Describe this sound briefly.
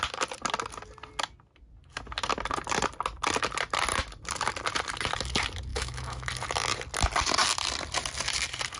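Disney Doorables blind-box packaging being torn open by hand and the foil bag inside crinkled and torn: a dense, uneven crackle.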